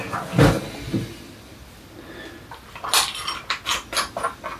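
A metal spoon working in a bowl of cereal and milk: one soft knock about half a second in, then from about three seconds a run of light clicks and taps against the bowl.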